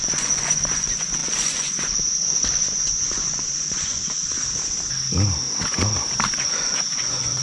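Footsteps on a dirt forest trail under a steady, high-pitched insect drone, with two short low sounds a little past halfway.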